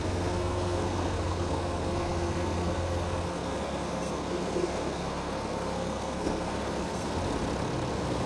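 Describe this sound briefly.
Engine of a large bandsaw sawmill running steadily, its deep note shifting up and down several times.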